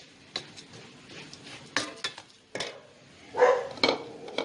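A spatula stirring dry rolled oats and sugar in a stainless steel bowl: scattered taps and scrapes against the metal. A short, louder sound stands out about three and a half seconds in.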